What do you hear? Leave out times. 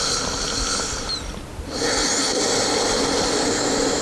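Slow, deep breathing through the nose and mouth: two long, faint, airy breaths.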